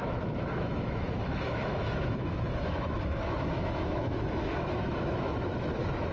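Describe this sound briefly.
Jet engines of a Boeing 737 airliner heard during its takeoff run: a loud, steady rumble with whining tones.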